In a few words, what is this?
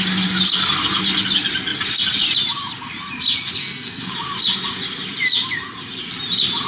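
bird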